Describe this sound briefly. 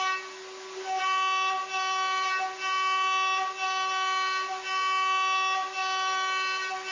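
High-speed CNC milling spindle at 22,000 rpm with a 2 mm carbide end mill cutting brass: a steady whine with many overtones.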